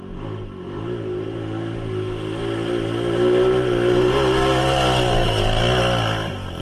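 Dirt bike engine approaching along a trail and growing louder as it nears, its revs rising and falling with the throttle as it passes close by. A short sharp knock comes at the very end.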